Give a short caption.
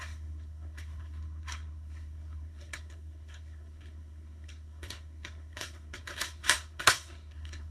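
Plastic airsoft gun parts being handled and fitted together.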